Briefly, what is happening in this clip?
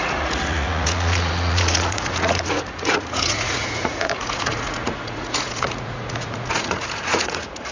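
Irregular clicks, knocks and rattles of hands and a socket wrench working on a car battery's terminal and hold-down fittings while the battery is removed.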